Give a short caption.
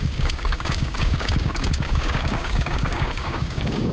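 Commencal enduro mountain bike descending a rough trail at speed: tyres clattering over the ground, with the chain and frame rattling in a dense stream of small knocks over a steady low rumble of wind on the microphone.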